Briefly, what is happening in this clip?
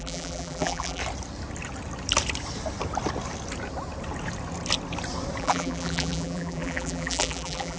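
Kayak paddling on a river.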